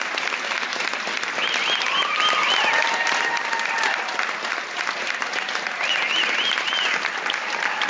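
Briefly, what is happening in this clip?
Audience applauding in a hall, a dense steady clapping. A shrill warbling whistle from the crowd rises and falls over it in three spells.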